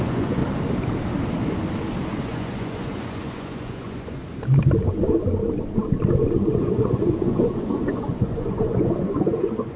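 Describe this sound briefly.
Underwater rush of churning water and air bubbles.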